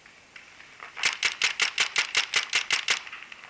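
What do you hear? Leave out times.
Paintball marker shots.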